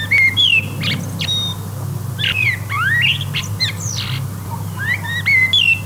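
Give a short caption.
A male Eurasian blackbird singing varied, fluty warbled phrases with gliding notes.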